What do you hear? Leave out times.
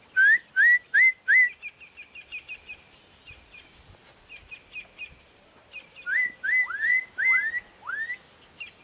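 Black-capped donacobius singing.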